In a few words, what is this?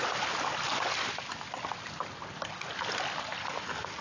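waves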